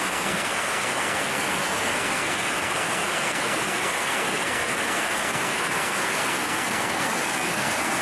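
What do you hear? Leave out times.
Steady rush of flowing water from a stream or waterfall.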